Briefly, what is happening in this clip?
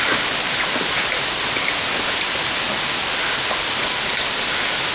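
Steady hiss of a small room picked up by a webcam microphone.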